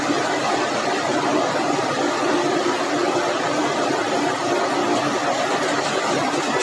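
Heavy engines running steadily and loudly, close by, as a tipper truck tips asphalt mix into a road paver's hopper.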